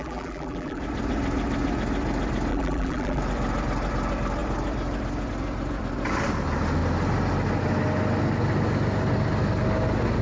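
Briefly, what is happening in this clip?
Scania P 93HL truck's diesel engine idling steadily, its sound changing abruptly several times.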